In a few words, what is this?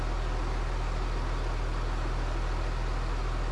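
diesel engine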